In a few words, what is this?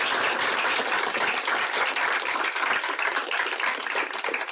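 applause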